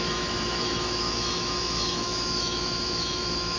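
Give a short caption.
Outdoor central air-conditioner condenser units running: a steady drone of compressor and fan.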